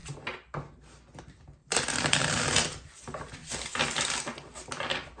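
A deck of tarot cards being handled and shuffled by hand. A few light taps and clicks come first, then a dense, loud burst of shuffling about one and a half seconds in, followed by looser, irregular shuffling that fades near the end.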